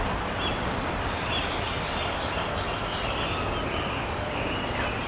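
Steady wind noise with faint, scattered high chirps from small birds.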